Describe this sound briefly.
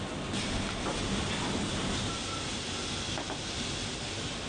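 Thinly shaved beef sizzling in a hot frying pan, a steady hiss, with a few sharp clicks.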